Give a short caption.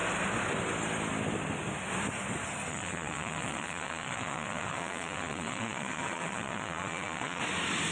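Highway traffic passing close by: a steady stream of motorcycles and other road vehicles.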